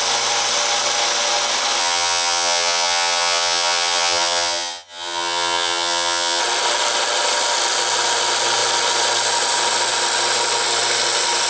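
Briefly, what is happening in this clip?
Narrow-belt bench sander running, with a steel cleaver blade held against the abrasive belt: a loud, steady grinding hiss over the motor's hum.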